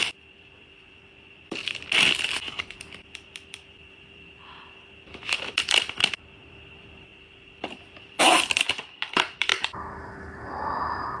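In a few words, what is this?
plastic packaging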